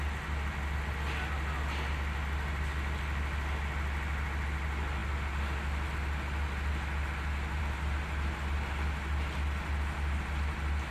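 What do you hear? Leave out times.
Diesel passenger train moving slowly through the station: a steady low rumble with an even throb.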